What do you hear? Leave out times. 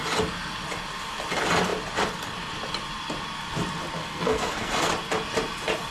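Hot charcoal embers being pushed and spread over the lid of a large aluminium cooking pot with a metal tool: repeated scraping and clinking of tool and coals on the metal lid.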